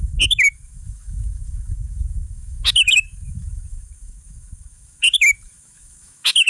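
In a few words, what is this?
bulbul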